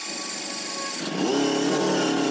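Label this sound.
mower engine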